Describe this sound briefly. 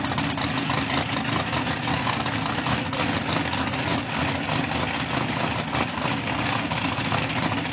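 Two drag-racing cars, a 1969 Camaro with a small-block Chevy V8 and a Chevy Nova, idling at the starting line.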